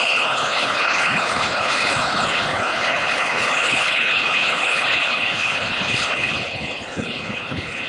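John Deere 9R-series four-wheel-drive tractor's diesel engine pulling a chisel plow through the soil under heavy load, a steady drone with a high whine riding over it. It fades slightly over the last couple of seconds as the tractor draws away.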